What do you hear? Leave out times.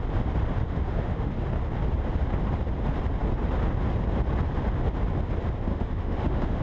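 Steady rumble of a car driving at road speed, with wind, tyre and engine noise blended together and the deepest rumble the loudest, picked up by a camera mounted on the car.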